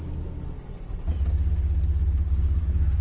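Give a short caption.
Jeep TJ engine running at low speed through a deep water crossing, a steady low rumble heard from inside the cab.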